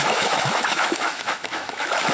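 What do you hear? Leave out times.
Water splashing and sloshing as a wooden-framed gem sieve full of river gravel is jigged up and down under the water, settling the heavy stones to the bottom.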